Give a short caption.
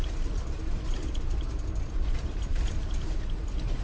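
A vehicle engine running with a steady low rumble and fine rattling clicks, a dubbed engine sound rather than the plastic toys themselves.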